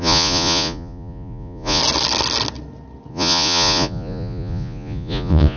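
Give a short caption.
MIG welder laying a row of short stitch welds on a floor pan.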